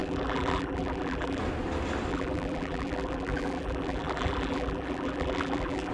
Parc de la Tourelle, Achicourt, France - Moulin d'achicourt
Achicourt (Pas-de-Calais)
Au moulin de la Tourelle, on moud encore la farine "à l'ancienne"
28 June, 09:00